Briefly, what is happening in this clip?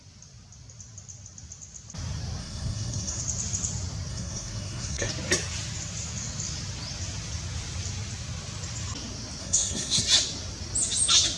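High-pitched animal calls.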